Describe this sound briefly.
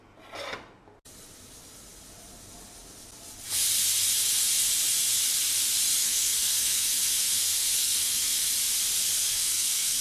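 Aluminium pressure cooker whistling: steam escaping past the weight valve, first a faint hiss.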